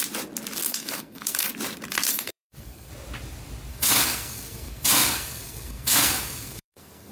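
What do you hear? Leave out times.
Hands squishing and pressing slime in a run of short clips, making sticky popping and crackling clicks.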